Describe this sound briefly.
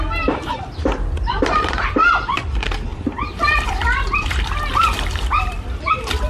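Hands swishing and splashing water lily stems and herbs in a steel bowl of water, with short sharp splashes and knocks. Voices talk throughout in the background.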